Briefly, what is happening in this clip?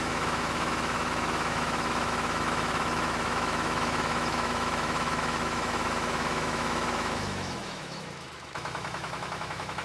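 Tractor engine sound running steadily with a knock.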